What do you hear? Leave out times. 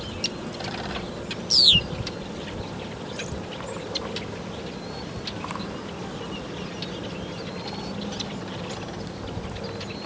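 Sandhill cranes and other birds calling in scattered bursts over a steady low background hum.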